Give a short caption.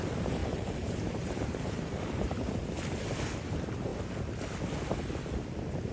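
Wind buffeting the phone's microphone.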